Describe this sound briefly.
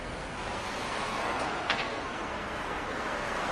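City street traffic.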